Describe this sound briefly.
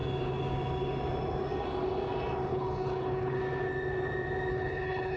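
Freight train rolling through a tight curve: steel wheels squealing against the rails in several steady high tones over a low, steady rumble.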